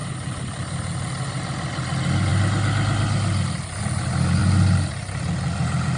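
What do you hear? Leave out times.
The 2008 Dodge 3500's 6.7-litre Cummins straight-six turbo-diesel runs steadily with an even, rhythmic beat.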